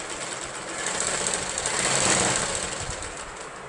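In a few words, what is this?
fabric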